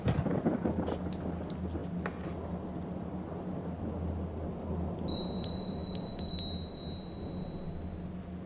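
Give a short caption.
A steady low rumbling ambience, of the kind PANN files as distant thunder and rain, with scattered small knocks and rustles.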